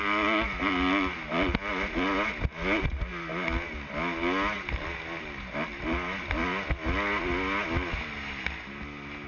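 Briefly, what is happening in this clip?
Kawasaki KX250 motocross bike engine revving hard, its pitch rising and falling again and again as the rider throttles on and off around the track, heard from a helmet-mounted camera with rumbling wind noise underneath.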